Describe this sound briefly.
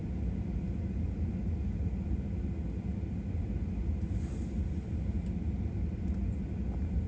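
Jet airliner cabin noise on the ground before take-off.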